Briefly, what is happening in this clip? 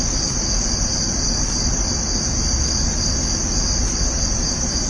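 Crickets chirping steadily: a continuous high trill with a rapidly pulsing note just beneath it.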